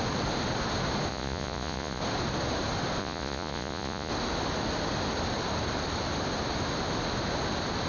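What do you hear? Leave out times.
Steady rush of airflow and propeller noise from a Bixler 2 RC foam plane in flight, its NTM 35-30 1400kv brushless motor spinning a 9x6 propeller, picked up by the camera on board.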